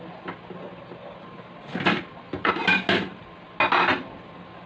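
Dishes clattering on a table: a few short knocks of plates being moved, bunched between about two and four seconds in.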